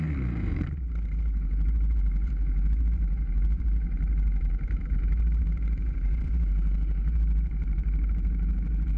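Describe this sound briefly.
Dirt bike engines accelerating and riding across sand, the engine note rising and falling repeatedly as the throttle is worked, over a heavy low rumble.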